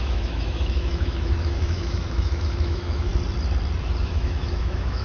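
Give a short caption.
Low, steady rumble with a faint hum of a diesel-hauled passenger train approaching from far down the line.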